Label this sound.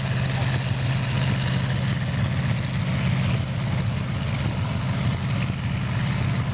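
truck engine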